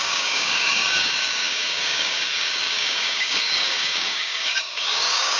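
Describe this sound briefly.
Electric jigsaw cutting through a wooden plank.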